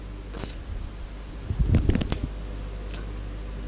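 Small Tesla coil running with a steady low mains hum. About halfway through there is a short cluster of crackles and sharp clicks as a glass light bulb is brought onto the coil's top terminal and the discharge arcs to it.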